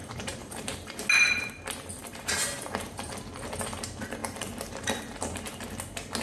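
Thick spinach, onion and tomato paste frying and bubbling in a kadhai, giving irregular small pops and spluttering clicks. A bit under one and a half seconds in comes one short ringing clink.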